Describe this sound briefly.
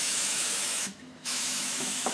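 Canned compressed air duster spraying through its thin nozzle straw in three hissing bursts.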